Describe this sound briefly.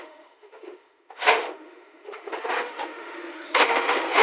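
Plastic paper cassettes of a Canon imageRUNNER copier being slid and pushed into their bays: a run of plastic clattering, scraping and sharp clicks, in several bursts.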